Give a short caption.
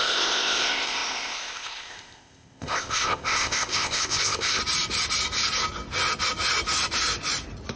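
An electric jigsaw cutting through a wooden beam.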